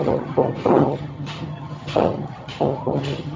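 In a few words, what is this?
air duct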